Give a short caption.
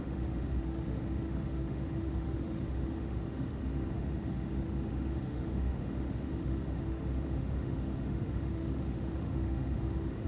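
On-board sound of a JR Shikoku limited express Uwakai diesel train, a steady low rumble with a constant hum.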